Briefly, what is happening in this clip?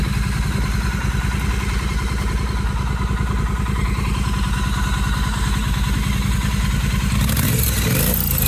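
Triumph Bonneville T100's 900 cc parallel-twin engine idling steadily through short-baffle exhausts.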